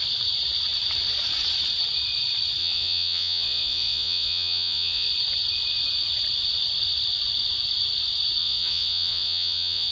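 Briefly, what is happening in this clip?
Chorus of forest insects: a steady, high-pitched drone without a break, over a low rumble.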